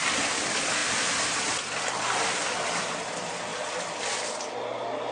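A bucket of water pouring and splashing into a sump pit, a steady rushing gush that eases about four and a half seconds in as the bucket empties.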